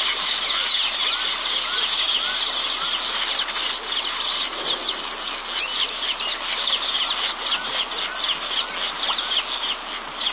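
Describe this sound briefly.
Many wild birds calling at once: a dense high twittering chorus.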